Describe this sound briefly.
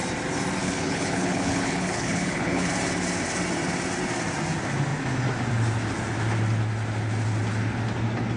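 Class 55 Deltic diesel locomotive running past, its two Napier Deltic two-stroke engines giving a steady, loud engine note.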